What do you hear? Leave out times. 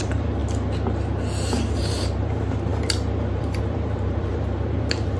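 Fingers mixing rice and curry on a steel plate and eating, with soft rubbing and squishing, a few light clicks and some chewing. A steady low hum runs underneath.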